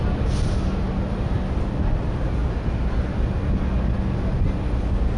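Street traffic: a steady rumble of passing and idling vehicles, with a short sharp hiss near the start.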